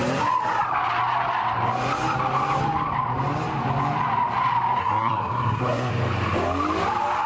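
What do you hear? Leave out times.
Rear-wheel-drive BMW convertible drifting.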